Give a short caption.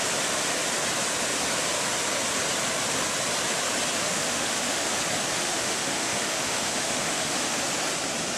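A large waterfall's falling water rushing as a steady, unbroken roar.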